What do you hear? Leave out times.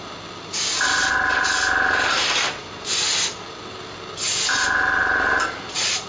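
Dual-action airbrush spraying acrylic paint in short hissing bursts, many in quick succession.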